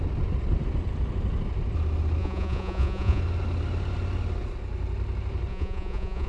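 Husqvarna Norden 901's parallel-twin engine running at low speed as the motorcycle rolls slowly, its note dropping lower a little before the end as the bike slows further.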